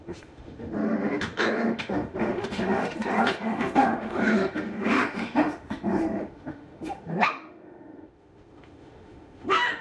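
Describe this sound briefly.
Five-week-old corgi puppies growling at each other as they play-fight.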